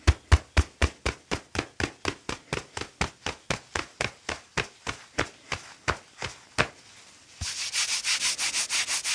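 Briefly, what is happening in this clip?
Rhythmic percussion massage by hand on a person's back.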